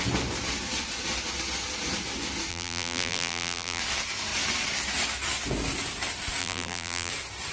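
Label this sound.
firework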